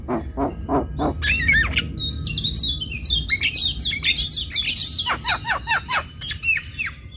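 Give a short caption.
Javan myna singing in rapid chattering runs of short, high notes, with a few brief pauses between phrases.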